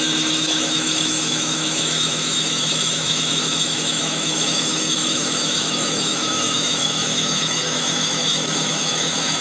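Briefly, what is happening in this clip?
CNC wood lathe turning a wooden baseball bat blank with a spinning circular saw blade in place of carbide cutters, taking a 3 mm-deep pass with the spindle at 3000 RPM. The blade cutting the wood gives a steady, unbroken, high-pitched machine whine and hiss.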